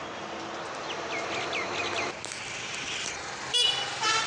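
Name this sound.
vehicle horn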